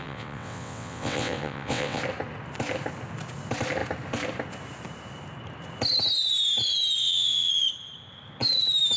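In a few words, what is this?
firework cake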